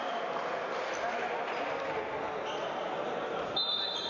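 Reverberant gym din during an indoor futsal game, with players' indistinct shouts and the ball being kicked and bouncing on a wooden floor. A few short high squeaks, likely of shoes on the floor, come through, more of them near the end.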